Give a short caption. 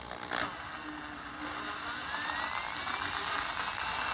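Small handling clicks.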